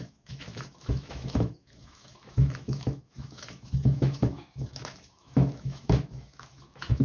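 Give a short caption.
Soft, sticky picarones dough of sweet potato, squash and flour being beaten and worked by hand in a bowl.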